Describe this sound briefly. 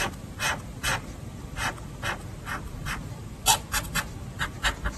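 Felt-tip marker scratching on paper, faint: a string of short, irregular pen strokes as a small drawing is outlined and filled in with hatching, with busier runs of scribbling at a few points.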